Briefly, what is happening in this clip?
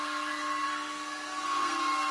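Spindle of a STYLECNC STM1325CH CNC router running at a steady speed as it machines a solid-wood door panel: a high, steady whine with cutting noise.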